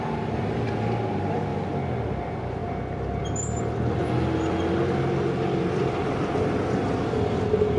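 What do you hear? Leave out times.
Road traffic: cars driving across a railway level crossing.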